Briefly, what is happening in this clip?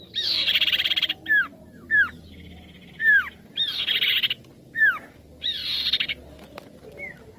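A caged sirtu (green iora) calling in short rising chirps.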